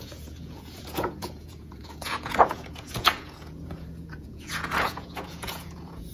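Pages of a picture book being opened and turned: several short, soft paper swishes and rustles.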